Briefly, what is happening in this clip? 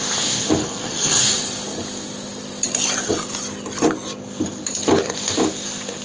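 Fish curry sizzling in a metal karahi just after a little water has gone into the hot masala.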